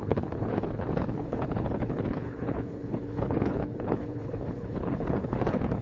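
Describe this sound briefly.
Wind rushing over a motorcycle-mounted camera's microphone while riding at road speed, with the motorcycle's engine faintly humming underneath.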